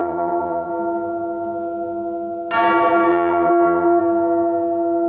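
A large bell tolling: the ringing of one stroke fades slowly, then a second stroke rings out about two and a half seconds in.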